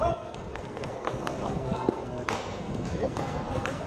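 Players' voices calling out across an outdoor inline hockey rink, with a few sharp clicks and knocks of sticks, ball or puck and skates on the plastic court tiles.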